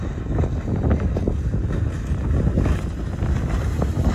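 Heavy wind buffeting the microphone, with a small speedboat's outboard motor running at speed across choppy water underneath.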